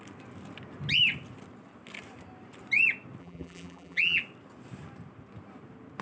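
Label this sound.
cockatiel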